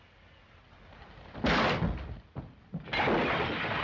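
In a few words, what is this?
crash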